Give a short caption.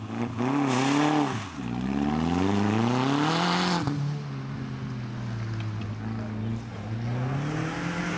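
Skoda Octavia estate's engine driven hard, the revs climbing and dropping again and again with gear changes and lifts.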